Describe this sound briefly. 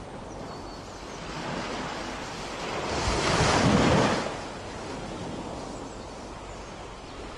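Ocean surf.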